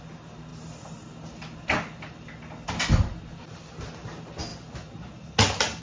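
A heavy wooden room door with a closer swings shut with a loud thud about three seconds in, after a lighter click. Two sharp knocks follow near the end.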